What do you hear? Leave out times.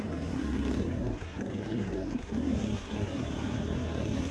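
Husqvarna enduro dirt bike engine revving up and down in short bursts as the throttle is worked at low speed over rocks, with scattered knocks and clatter from the bike hitting stones.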